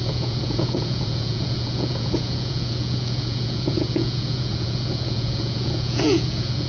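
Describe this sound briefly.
Scattered small metallic clicks and taps as a precision screwdriver works a screw out of the back cam of a brass pin-tumbler lock cylinder, over a steady low hum.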